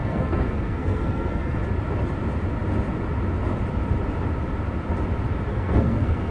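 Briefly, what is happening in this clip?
Keikyu New 1000 series (1800 subseries) electric train running, heard from inside the front car: a steady low rumble from the running gear with a faint, even high hum above it.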